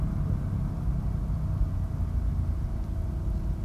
We were all extremely surprised (alarmed even) when this huge fossil fuel machine moved closer and closer to the mics and then receded. Nobody know what it is (probably a large tractor). It led to much speculation in the chat. Other works sounds are audible in the far distance - also unknown. There is no wind, the generator is not rotating, but still hums continuously and twangs occasionally.
24 March 2021, 19:15